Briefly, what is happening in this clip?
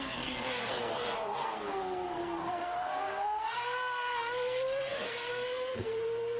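Ferrari F10 Formula One car's 2.4-litre V8 engine at high revs.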